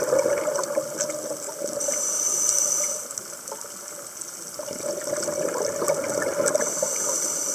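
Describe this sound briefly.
Scuba diver breathing through a regulator underwater.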